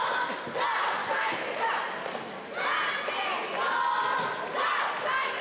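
Cheerleading squad shouting a cheer in unison, one loud chanted burst about every second, with a few sharp hits mixed in.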